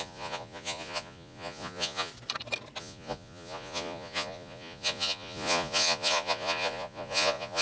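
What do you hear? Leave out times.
Steel combination wrenches clinking on the exhaust flange nuts and against each other as the muffler-to-catalytic-converter joint is tightened.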